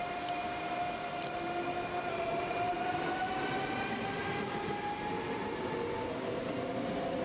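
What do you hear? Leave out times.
TER 2N NG double-deck electric multiple unit pulling away from the platform, its traction motors whining in several tones that climb slowly in pitch as it gathers speed.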